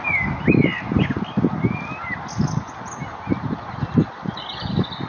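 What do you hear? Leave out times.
Songbirds singing short chirps and rising whistled phrases, over irregular low rumbles of wind buffeting the microphone, which are the loudest part.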